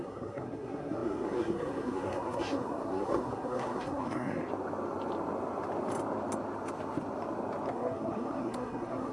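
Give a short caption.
Boat's outboard motor running steadily under way.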